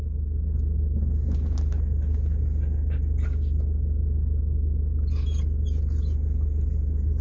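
Steady low rumble of a campervan heard inside its cabin, with faint scattered clicks and rustles from the dogs moving about.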